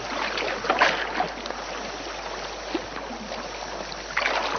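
Whitewater river rushing and splashing around a raft, with louder splashes about a second in and again near the end.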